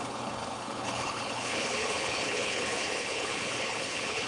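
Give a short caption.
Small metal lathe running steadily with its gear drive humming.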